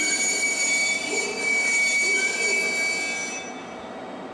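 JR Kyushu 813 series electric train rolling slowly into the platform, its wheels and brakes giving a loud, steady, high-pitched squeal that stops about three and a half seconds in as the train comes to a halt.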